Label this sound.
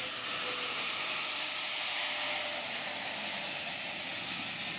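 turbine engine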